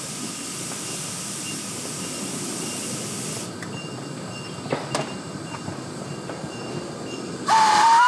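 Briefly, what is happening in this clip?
Steam locomotive whistle blowing two long blasts, a chord of several tones.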